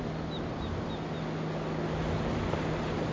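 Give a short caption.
Waves and surf washing in the inlet, with wind buffeting the microphone.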